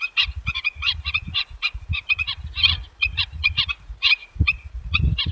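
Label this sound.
bird flock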